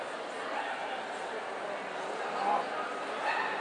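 Steady background crowd chatter with a dog barking twice, short yips about two and a half and three and a half seconds in.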